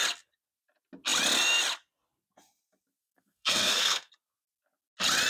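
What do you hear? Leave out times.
Cordless power driver with a 10 mm socket running in short bursts as it backs out the valve-cover bolts one by one.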